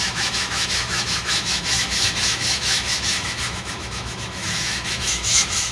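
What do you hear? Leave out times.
Compact router running with a steady high whine as it cuts a chamfer along the edge of a walnut and maple end grain cutting board.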